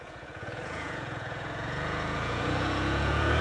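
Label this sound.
motorcycle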